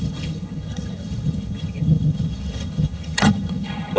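An air-pressure potato gun firing once, a single sharp pop about three and a half seconds in, after faint low handling noise.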